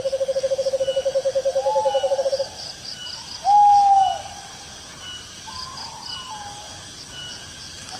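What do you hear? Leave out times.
Owl calling again and again. There are short hooting notes that rise and fall.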